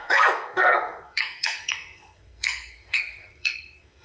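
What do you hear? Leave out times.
Caged green parakeet calling.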